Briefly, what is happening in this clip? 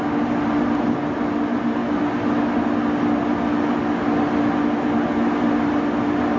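JR Kyushu 817 series electric train standing at the platform, its onboard equipment giving a steady hum with one strong low tone.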